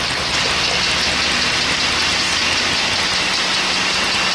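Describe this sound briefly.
Flushed water rushing and pattering through a drain line, an even splashing hiss with fine ticks, over a steady low hum.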